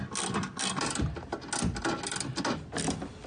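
Socket ratchet clicking in quick, uneven strokes while undoing the mounting bolts of an AIRMATIC air-suspension compressor.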